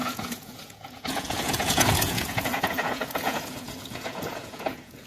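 Mountain bike riding down a dry dirt and gravel trail: tyres rolling over loose dirt and small stones, with dense rapid clicks and rattles from the bike. The sound drops out briefly about a second in, then carries on and fades toward the end.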